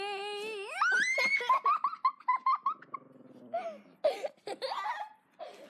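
A child's held vocal cry that swoops up in pitch about half a second in and breaks into a quick run of high-pitched laughter, about five bursts a second, then trails off into breathless giggles.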